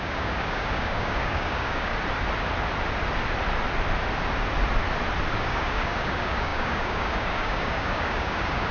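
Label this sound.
footsteps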